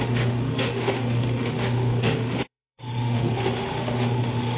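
Old Atlas metal shaper running under power on a cutting pass: a steady motor hum with a sharp click about twice a second as the ram strokes back and forth. The sound cuts out briefly about halfway through.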